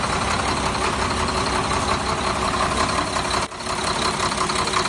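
Heavy dump truck's diesel engine idling steadily with a fast, even rhythm; the sound dips briefly just before four seconds in.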